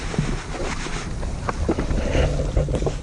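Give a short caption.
Red Wattle pigs crowding a wooden feed trough, grunting and chomping at the feed. Short clicks and knocks run throughout.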